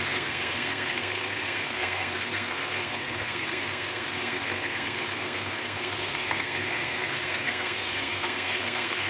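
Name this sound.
frying food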